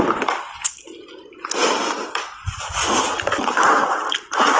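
Close-up crunching of a mouthful of shaved ice coated in matcha powder being chewed, with sharp crackles and a short lull about a second in.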